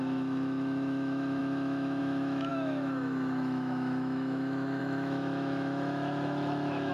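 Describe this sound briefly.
Rock crawler buggy's engine running at a steady pitch under load as the buggy climbs a steep rock slope.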